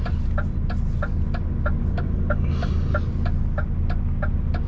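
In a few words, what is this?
turn signal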